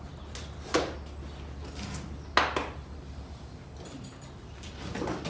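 Saddling a horse in cross-ties: a few sharp clicks and knocks of tack being handled, the loudest about two seconds in, and a rustle near the end, over a low steady hum that fades out about three seconds in.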